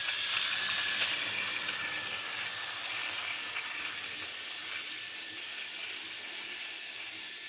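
Battery-powered Fisher-Price TrackMaster Skarloey toy engine running on plastic track with two coaches: a steady whirring hiss of its small motor and wheels, slowly fading as it moves away.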